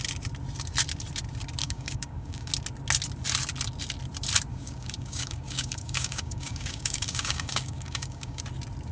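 Foil trading-card pack crinkling and tearing as it is peeled open by hand, a quick run of sharp crackles, over a car's steady low hum.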